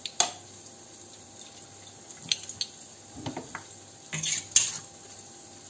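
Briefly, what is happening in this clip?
Metal kitchen tongs clinking a few times against a stainless-steel pot while cooked pig's trotters are lifted out of the broth, with dripping and soft wet sounds as they drop into a plastic basin.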